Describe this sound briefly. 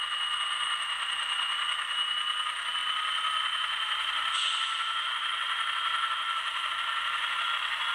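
Digitally sampled diesel locomotive engine sound from an ESU sound decoder, played through the small speaker inside an HO-scale GP30 model.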